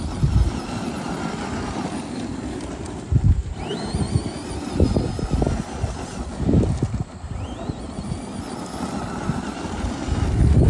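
Traxxas Bigfoot No. 1 RC monster truck's electric motor whining up in pitch three times as it accelerates, over the gritty crunch of its big tyres on loose gravel. Rough low rumbles come and go, loudest near the end as it spins and throws up dust.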